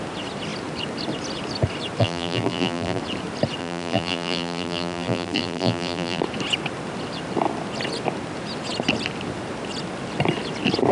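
Eurasian tree sparrows chirping faintly and often in short high notes, mixed with scattered soft taps and clicks that cluster near the end.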